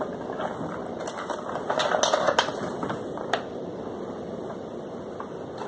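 Light, irregular clicking and rustling from hands handling makeup packaging, with one sharper click about three seconds in.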